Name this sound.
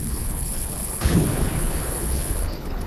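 gunfire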